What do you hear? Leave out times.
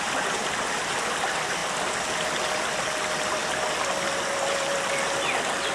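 A shallow rocky stream running steadily: an even wash of water noise that does not change.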